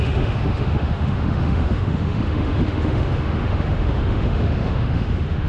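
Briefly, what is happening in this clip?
Car engine droning steadily while cruising, with road noise and wind buffeting the microphone.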